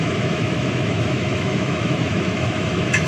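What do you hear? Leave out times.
Kitchenware handled at a sink.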